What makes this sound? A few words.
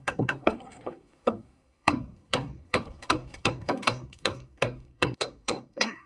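hammer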